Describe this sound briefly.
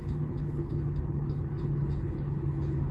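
Boeing 737-800 cabin noise while taxiing: the CFM56-7B turbofans running at low thrust give a steady low hum and rumble.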